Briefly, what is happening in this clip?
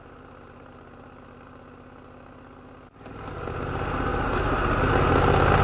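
Honda Rebel 1100's parallel-twin engine pulling away.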